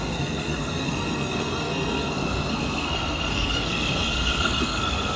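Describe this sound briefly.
Class 350 Desiro electric multiple unit pulling out of a station. Its traction motors give a whine of many tones that rise steadily in pitch as it accelerates, over a low rumble of wheels on rail, growing slightly louder.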